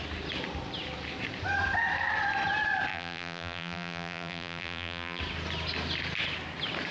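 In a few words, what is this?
rooster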